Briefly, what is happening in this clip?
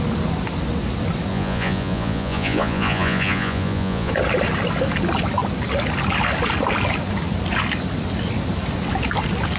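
Hands sloshing and splashing in shallow muddy water in irregular bursts, groping along the bottom of a ditch for catfish.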